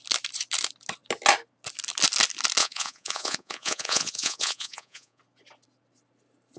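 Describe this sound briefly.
Scissors cutting open a plastic-wrapped trading-card pack.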